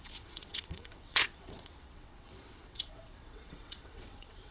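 A sauce packet being squeezed over a fried fish taco: scattered soft crinkles and clicks, thickest in the first second, with one louder crackle about one and a half seconds in, over a low steady hum.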